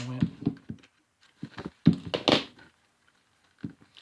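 Hand-sewing a leather holster toe plug: short bursts of handling sound as the needle is shoved through the leather and the thread drawn through. They come in two bunches in the first three seconds, with one brief sound near the end.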